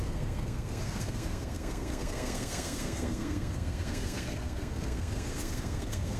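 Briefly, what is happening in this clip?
Double-stack intermodal well cars rolling past close by.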